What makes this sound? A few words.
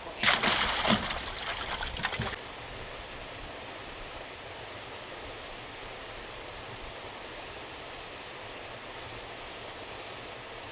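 fish splash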